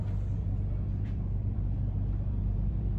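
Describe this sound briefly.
MTR Kwun Tong Line C-train running, heard from inside the passenger car: a steady low hum with an even rumble of wheels on track.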